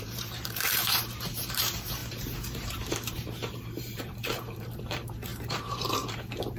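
Close-up crunching and chewing of a crisp hard taco shell: one louder crunch about half a second in, then quieter, scattered chewing crunches, over a steady low hum.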